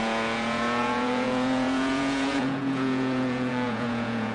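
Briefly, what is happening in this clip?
BMW E46 M3 race car's straight-six engine heard from inside the cockpit.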